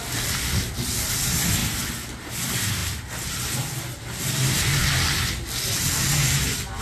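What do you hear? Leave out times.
Paint roller on an extension pole rolling wet ceiling white paint across a ceiling: a rubbing swish that swells and fades with each back-and-forth stroke.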